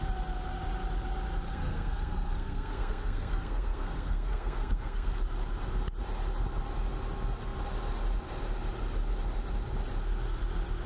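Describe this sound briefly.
Kart engines running continuously at racing revs, heard from an onboard camera, with several engine notes together as the pack runs nose to tail. The pitch dips and rises a little as the throttle changes, under a steady deep rumble.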